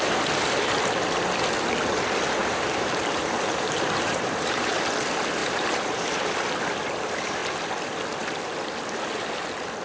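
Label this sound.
water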